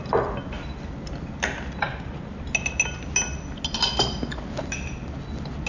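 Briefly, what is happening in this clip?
Cutlery clinking against plates as diners eat.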